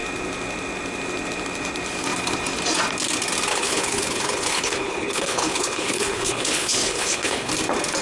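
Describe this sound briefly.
A large moth fluttering in irregular spells, its wings rattling and tapping against the glass of a terrarium, with a few sharper knocks among the rapid clicks.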